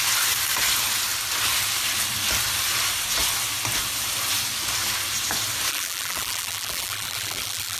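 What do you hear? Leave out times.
Chicken pieces frying in a stainless steel pan, sizzling steadily while a wooden spoon stirs them, scraping and clicking against the pan.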